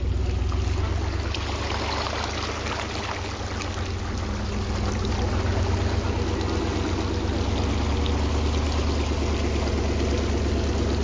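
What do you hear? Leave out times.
Jeep engine running steadily at low speed while the vehicle fords a creek, with water splashing and rushing along the body and rock sliders.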